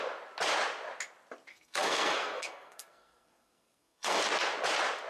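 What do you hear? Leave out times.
Norinco MAK-90, a semi-automatic 7.62x39mm AK-pattern rifle, fired shot by shot.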